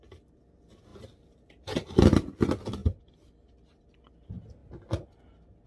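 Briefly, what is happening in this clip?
A cardboard shipping box being opened by hand: packing tape tearing and cardboard flaps scraping and crinkling in irregular bursts.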